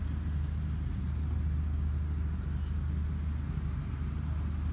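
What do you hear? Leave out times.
A large engine idling: a steady low drone that holds the same pitch throughout.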